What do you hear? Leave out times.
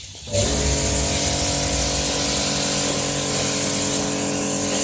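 Foam spraying from a self-service car wash machine's high-pressure spray gun, a strong steady hiss, with the machine's pump humming at a steady pitch underneath.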